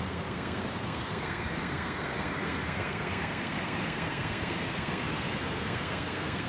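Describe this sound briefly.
Water of a small waterfall rushing over rock ledges: a steady, even rush of white water.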